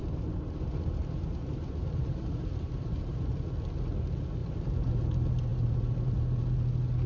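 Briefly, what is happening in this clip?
Car driving on a rain-soaked road, heard from inside the cabin: a steady low engine hum and the hiss of tyres on wet pavement.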